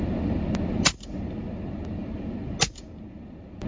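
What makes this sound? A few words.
air rifle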